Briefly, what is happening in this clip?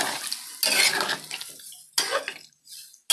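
Potatoes and soya chunks frying in masala in a metal pan, a metal spatula scraping and stirring with a steady sizzle.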